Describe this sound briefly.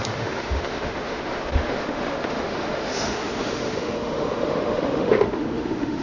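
Ramen broth boiling hard in a wide shallow pan, with a few sharp clacks of chopsticks and utensils against the pan.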